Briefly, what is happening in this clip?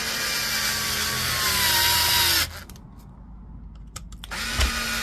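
Small clicks and knocks of the battery case parts being handled and fitted.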